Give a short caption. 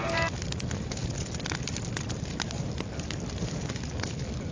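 Campfire crackling.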